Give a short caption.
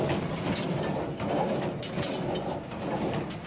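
Bamford baler running off a tractor's PTO: steady, loud mechanical clatter with frequent sharp clicks and knocks over a low drone.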